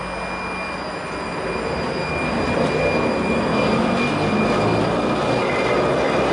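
Vintage Trieste–Opicina tram car rolling slowly past on its rails. Its rumble and rattle grow louder about two and a half seconds in as it draws level, over a thin, steady high whine from the wheels and running gear.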